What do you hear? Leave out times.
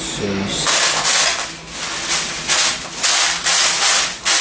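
Metal screws and small drawer fittings clattering and clinking in an aluminium tray as they are stirred and picked through by hand: a dense run of clicks with a couple of short pauses.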